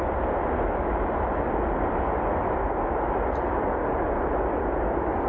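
Antonov An-124's four Progress D-18T turbofan engines on the runway roll: loud, steady jet noise with a deep rumble underneath.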